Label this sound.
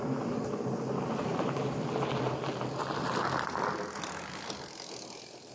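bicycle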